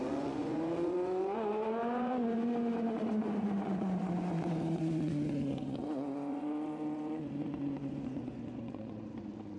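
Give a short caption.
Yamaha R1 sportbike's inline-four engine running under way, its pitch rising and falling with the throttle. It fades for a while.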